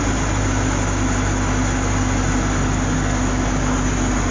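Borewell rig's truck-mounted air compressor and its engine running steadily, a constant low hum with an even noise over it.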